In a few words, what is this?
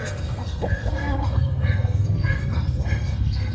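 chicken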